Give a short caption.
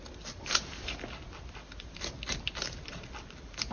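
Holland Lop rabbit biting and chewing a hand-held piece of raw carrot.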